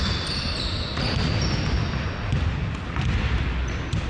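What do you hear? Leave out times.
Basketball play on a hardwood gym floor: a ball bouncing in irregular thumps, with short high-pitched sneaker squeaks scattered throughout.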